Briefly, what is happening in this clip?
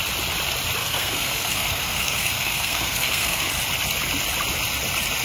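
Steady sound of running water from a backyard koi pond's water feature.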